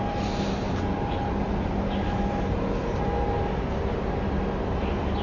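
Steady low drone of a large container ship's engines passing close by, with hum tones that fade in and out.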